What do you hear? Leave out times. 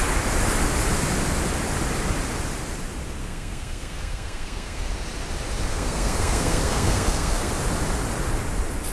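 Waves breaking on a beach.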